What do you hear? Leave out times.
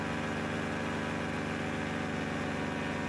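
Paramotor engine running steadily.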